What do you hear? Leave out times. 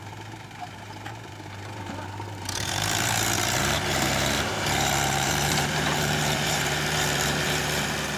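Diesel engines of a Mahindra 475 DI tractor and a JCB 3DX backhoe loader revving hard under load as they strain to free a loaded trolley stuck in mud.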